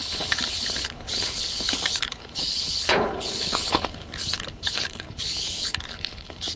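Aerosol spray-paint can hissing in several stretches with short breaks as a graffiti tag is sprayed onto a freight car's steel side.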